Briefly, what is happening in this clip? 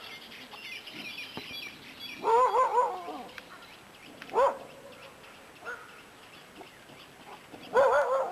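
Loud animal calls with a wavering pitch.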